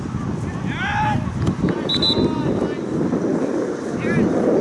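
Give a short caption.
Wind noise on the camera microphone, steady and fluctuating throughout, over indistinct distant shouts from players and spectators on an open soccer field.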